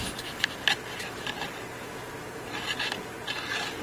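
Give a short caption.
Scratchy rustling and scraping against fabric couch upholstery as a baby ferret scrambles about on the cushions.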